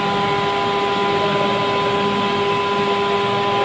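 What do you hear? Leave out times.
Steady electrical hum made of several fixed tones over an even fan-like hiss, with a couple of brief clicks.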